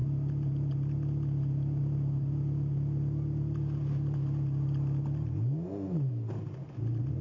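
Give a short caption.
Ferrari sports car engine heard from inside the car.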